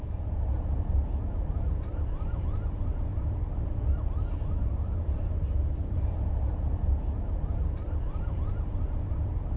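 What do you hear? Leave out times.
Steady low rumble of a CP Intercidades Corail passenger coach running along the track, heard from inside the carriage.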